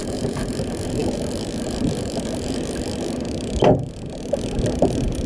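Steady hum of the boat's engine under wind and water noise, with one sharp knock about four seconds in and a smaller click near the end.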